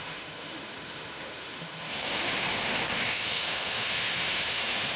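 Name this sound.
frying fish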